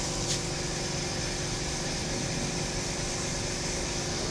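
Steady machine hum with a low drone and several steady tones, from a running laser welding and cutting machine setup. A couple of faint ticks come about half a second in.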